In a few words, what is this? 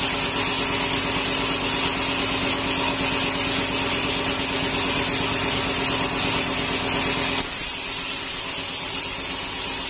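band saw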